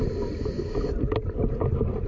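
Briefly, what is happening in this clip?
Scuba diver breathing underwater through a regulator.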